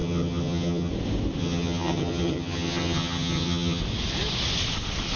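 Thunderstorm wind and heavy rain: a steady, loud rushing, with wind buffeting the microphone.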